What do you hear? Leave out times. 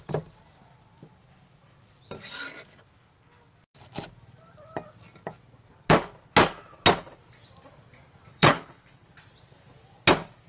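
Kitchen knife and cleaver striking a thick round wooden chopping block while cutting a root, ginger or galangal.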